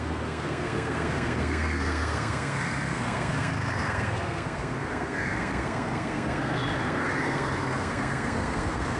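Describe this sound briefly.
Street traffic: a steady din of passing motor vehicles.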